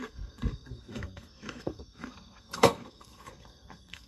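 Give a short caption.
Close-up crunching and chewing of crispy breadcrumb-coated fried instant-noodle nuggets: irregular crunches and bites.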